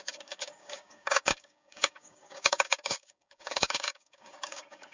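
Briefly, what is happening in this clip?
Dry slatted bamboo being handled: scattered light clicks and clatter as slats knock together.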